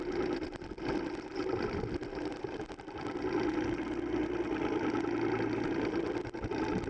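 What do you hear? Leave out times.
Boat engines running steadily.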